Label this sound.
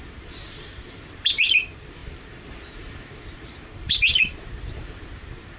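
bulbul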